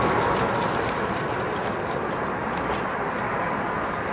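Steady outdoor background noise at a fireworks display between shells, a low rumbling haze that slowly fades, with a few faint scattered pops.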